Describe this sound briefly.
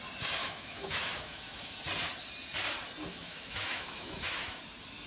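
JNR Class C11 steam tank locomotive dressed as Thomas, first hissing steam at a standstill.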